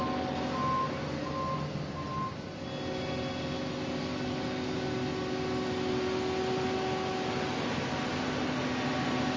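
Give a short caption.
John Deere 9770 STS combine's engine running steadily as the machine drives over rough ground.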